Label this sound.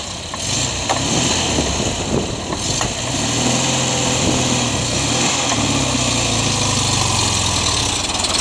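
car engine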